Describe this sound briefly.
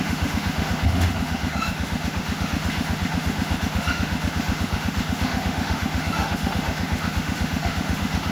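Engine of a small truck-mounted water-well drilling rig running steadily while drilling, with an even, rapid pulse.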